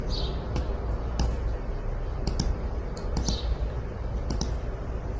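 Computer mouse button clicking, often in quick press-and-release pairs, about once a second, as single stitches are filled in on a cross-stitch chart.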